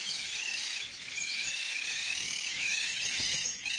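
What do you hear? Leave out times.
A flock of caged lovebirds chattering without a break: a loud, high-pitched mass of many overlapping shrill calls.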